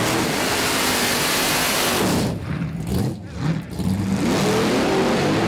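Drag race cars doing burnouts: engines revving hard with rear tyres spinning, a loud steady blast of noise that dips briefly about two and a half seconds in, then picks up again.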